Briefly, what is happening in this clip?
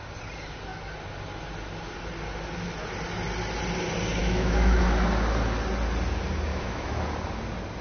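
Electric hydraulic power pack, its motor and pump running steadily to drive oil into a hydraulic cylinder and push its rod out.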